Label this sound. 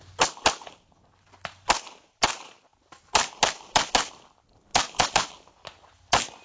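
pistol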